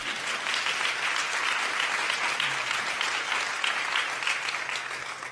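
Audience applauding: many hands clapping together, starting at once and dying away near the end.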